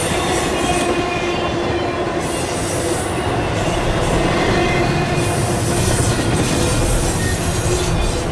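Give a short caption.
CSX intermodal freight train's cars passing at close range: the steady rumble of steel wheels on rail, with a sustained squeal from the wheels held through the whole pass.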